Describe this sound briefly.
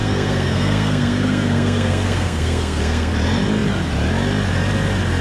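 ATV engine running steadily under load.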